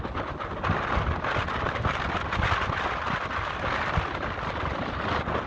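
Wind buffeting the microphone in uneven gusts over the steady rush of ocean surf breaking on rocks.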